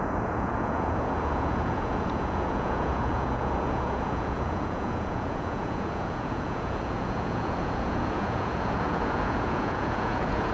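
Steady urban background noise: an even low rumble with no distinct events.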